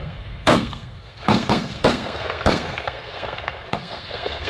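M16 rifle shots on a range: about six sharp cracks at uneven intervals, each with a brief echo. The loudest comes about two-thirds of a second in, and several more follow in quicker succession between one and a half and two and a half seconds, with a last one near four seconds.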